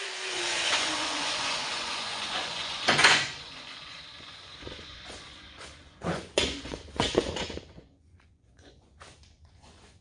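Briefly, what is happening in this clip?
Handheld angle grinder with a sanding disc grinding down high spots on a steel plate.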